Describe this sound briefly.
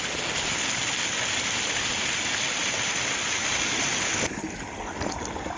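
Steady rush of a small waterfall's water.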